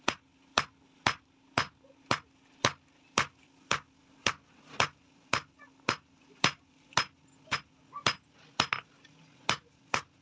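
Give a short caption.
Hand hammer striking a red-hot iron rod on an anvil, forging it into shape.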